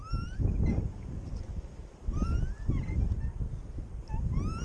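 Wind buffeting the microphone, with three short rising whistles: near the start, in the middle and near the end.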